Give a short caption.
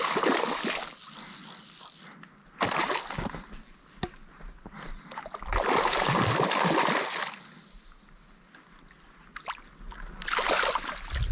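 Water sloshing and splashing in several irregular bursts, with quieter stretches between them.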